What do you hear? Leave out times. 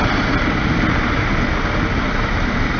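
Motorcycle riding at city speed: a steady rush of wind over the bike-mounted microphone mixed with engine and road noise.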